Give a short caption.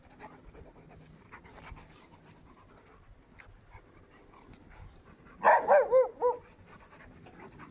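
Dogs play-fighting close by, with quiet panting and scuffling.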